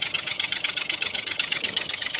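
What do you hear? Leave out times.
Three-cylinder inline Wig-Wag model engine running on compressed air: a fast, even triple chuff from the exhausts over a steady hiss of escaping air.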